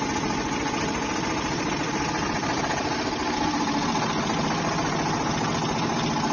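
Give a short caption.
A concrete mixer's single-cylinder diesel engine running steadily.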